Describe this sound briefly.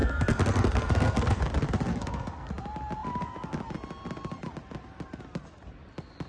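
Fireworks display.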